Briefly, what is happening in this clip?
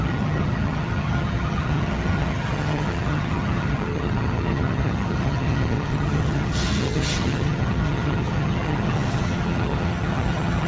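Amtrak passenger coaches rolling slowly past: a steady low rumble of wheels on rail with faint high squealing tones.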